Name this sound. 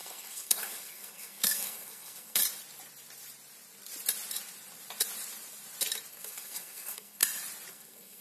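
garden tool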